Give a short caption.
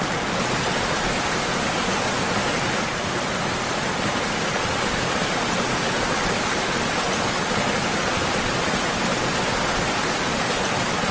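Waterfall spilling as a thin curtain of separate streams and drops, splashing steadily into a shallow pool at close range.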